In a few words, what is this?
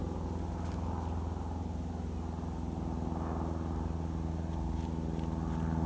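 engine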